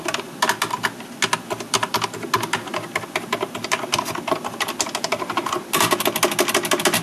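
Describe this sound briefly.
Continuous typing on a mechanical keyboard fitted with silent 'peach' switches, giving soft, muffled keystrokes.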